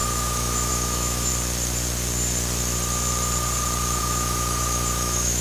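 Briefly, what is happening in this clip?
Steady electrical hum and hiss of an old camcorder videotape recording.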